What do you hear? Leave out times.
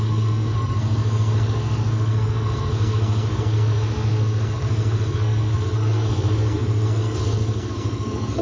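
Diesel freight locomotive passing close by with its engine running loudly.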